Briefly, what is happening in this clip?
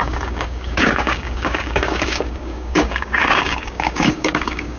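Footsteps crunching over crusted snow and frozen ground: an uneven series of crunches, some louder than others.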